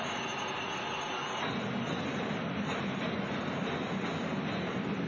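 Overhead crane hoist running steadily while it lowers a heavy lathe worktable on slings, a continuous mechanical rumble that gets fuller about two seconds in.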